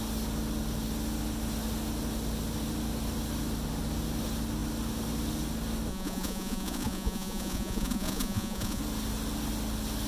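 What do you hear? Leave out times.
Wake boat's inboard engine running steadily at surfing speed, a constant drone, with the rush of the churning wake behind the boat.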